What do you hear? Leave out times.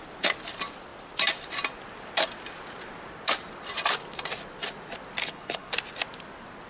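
Long-handled steel shovel digging into stony soil: irregular sharp scrapes and clinks as the blade strikes dirt and stones.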